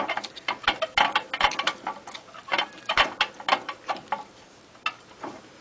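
Irregular clicks and clatters of a plastic hamster wheel as hamsters clamber into and around it: a dense run of uneven clicks for about four seconds, then two more single clicks.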